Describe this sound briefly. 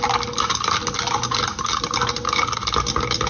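A straw stirring a powdered greens drink into water in a tall drinking glass.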